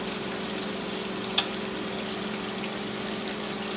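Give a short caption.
Hybrid striped bass fillets sizzling in hot oil in a frying pan, over a steady hum from the kitchen exhaust fan.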